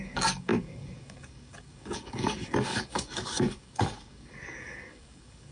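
Trading cards being handled at a desk: a scattering of light slides, rubs and clicks of card and plastic, most of them between one and a half and three and a half seconds in.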